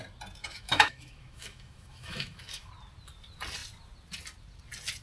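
Scattered scrapes and taps of masonry work: a trowel working mortar on cement block, with one sharp clink about a second in.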